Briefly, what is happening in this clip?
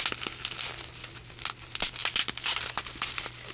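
Plastic bubble wrap being popped by hand close to a microphone: irregular sharp pops, singly and in quick clusters, amid the crinkling of the sheet.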